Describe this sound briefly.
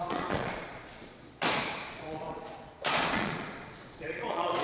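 Badminton rackets striking a shuttlecock in a doubles rally.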